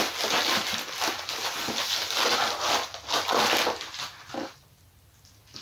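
Plastic shipping mailer rustling and crinkling as it is pulled open by hand and a boxed graphics card is slid out; the rustling stops about three-quarters of the way through, followed by a couple of small clicks.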